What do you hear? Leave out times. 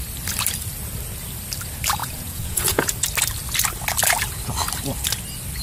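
Hands splashing and squelching in shallow muddy water while groping through the mud for fish by hand.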